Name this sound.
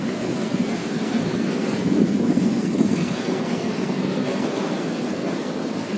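wind noise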